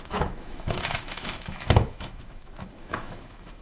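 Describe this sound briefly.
Serrated bread knife sawing through the crisp crust of a freshly baked walnut sourdough loaf on a wooden board.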